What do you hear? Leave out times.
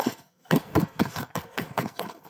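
Close handling noise from a soft squishy toy being pressed and rubbed against a phone: a fast, irregular run of taps, scrapes and clicks.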